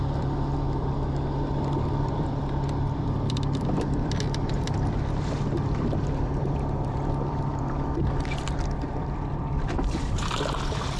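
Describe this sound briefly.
Steady low hum of a bass boat's electric trolling motor under water lapping at the hull, with a few small clicks from the rod and reel handling.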